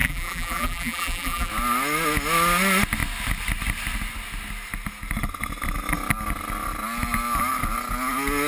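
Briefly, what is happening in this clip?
Off-road motorcycle engine under hard riding, its pitch climbing again and again in short pulls and falling back between them as the throttle is opened and closed. Wind buffeting and knocks from the rough track are heard on the microphone.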